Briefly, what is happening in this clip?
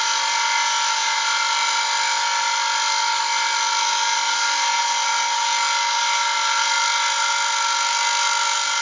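Oil friction-test rig running under a 1 kg added load: a motor spins a ring against a spring-steel sample lubricated with two-stroke oil mixed 1:50 with petrol, giving a steady, high-pitched whine with several held tones.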